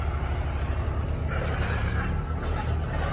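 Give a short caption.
An engine running steadily close by.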